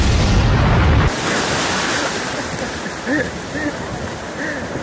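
A loud, deep rumble of a giant wave crashing, from an inserted disaster-film clip, that cuts off suddenly about a second in. Then sea surf and wind noise on the microphone.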